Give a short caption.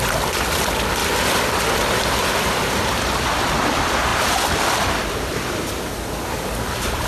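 Small waves breaking and washing up a sandy shore.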